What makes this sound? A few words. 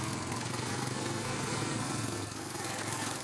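lawn tractor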